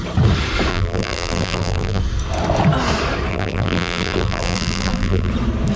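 Steady low rumble of wind and water around a small fishing boat at sea, with a sharp knock about half a second in and a short steady hum near the end.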